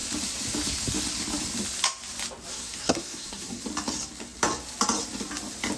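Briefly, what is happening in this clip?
Noodles sizzling in a hot black steel wok while a metal wok ladle stirs and tosses them, scraping and clinking against the pan again and again.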